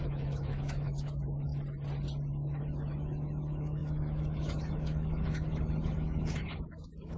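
VW Golf rally car's engine running hard at steady revs along a gravel stage, with tyre noise and the clicks of gravel striking the car. The sound dips briefly near the end.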